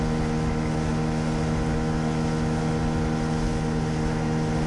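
Hidea 9.9 hp outboard motor running at a steady speed, driving an inflatable boat along, with wind and water rushing past.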